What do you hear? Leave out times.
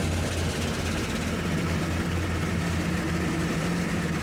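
Automatic soft-touch car wash machinery heard from inside the car.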